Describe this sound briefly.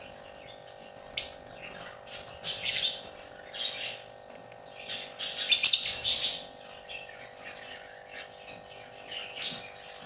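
Caged lovebirds, a Fischer's lovebird among them, giving sharp chirps and squawks in scattered bursts.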